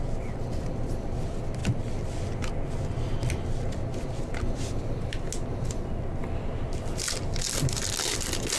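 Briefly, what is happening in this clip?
Foil wrapper of a 2022 Bowman Baseball card pack crinkling as it is pulled open and handled.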